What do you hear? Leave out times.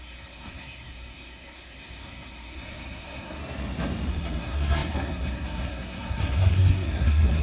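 Historic articulated tram rolling slowly toward the listener over depot tracks and points, its wheels rumbling and knocking on the rail joints. The sound grows steadily louder as it approaches, with a faint high whine running through it.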